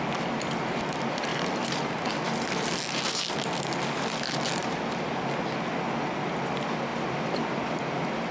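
Aluminium foil burger wrapper crinkling and crackling as the burger is lifted and bitten, loudest about three seconds in, over a steady background hiss.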